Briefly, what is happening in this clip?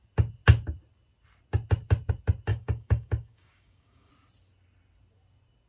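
Clear acrylic stamp block tapped on a Tuxedo Black Memento ink pad to ink a sentiment stamp: two louder knocks.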